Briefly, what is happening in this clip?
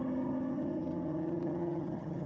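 Supercharged 6.2-litre V8 of a Chevrolet Camaro ZL1 1LE on track. It pulls up through the revs in third gear.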